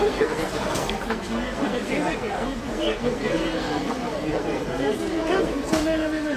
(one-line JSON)
{"title": "Saint-jean-pied-de-port (marché)", "date": "2010-07-12 11:32:00", "description": "public market, marché", "latitude": "43.16", "longitude": "-1.24", "altitude": "172", "timezone": "Europe/Paris"}